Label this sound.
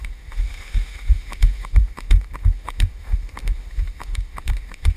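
footsteps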